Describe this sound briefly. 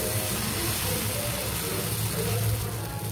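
Wheat-flour and palm-jaggery dosa batter sizzling on a hot tawa as it is poured from a ladle and spread into a round.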